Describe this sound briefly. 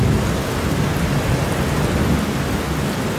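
Steady rain with rolling thunder.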